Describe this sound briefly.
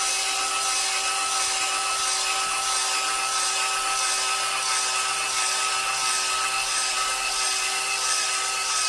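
Small electric motor turning the leadscrew tipping drive of an RC-converted Bruder Joskin toy tipper trailer, whining steadily as it lowers the tipper body.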